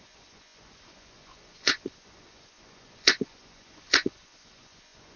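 Computer mouse clicking three times, each a sharp click with a fainter one just after, like a button pressed and released; otherwise near silence.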